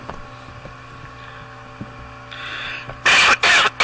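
Playback of a voice recording made on a computer microphone: a steady electrical hum runs under faint sounds, with two loud, short noisy bursts near the end.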